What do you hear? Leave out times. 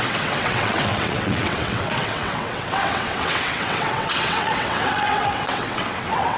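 Ice hockey play: skates scraping on the ice and a few sharp cracks of sticks and puck.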